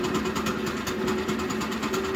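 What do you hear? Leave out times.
The gas engine of a Woodland Mills HM122 portable bandsaw mill runs steadily at idle.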